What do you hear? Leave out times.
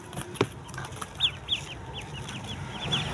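A box full of domestic ducklings peeping: many short high chirps overlapping in quick runs, over a low steady hum, with a few sharp taps here and there.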